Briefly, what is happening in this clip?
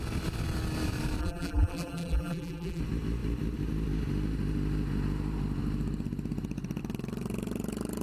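Suzuki GSX-R 600 inline-four motorcycle engine under way, its revs climbing in rising sweeps through the gears, easing off and settling.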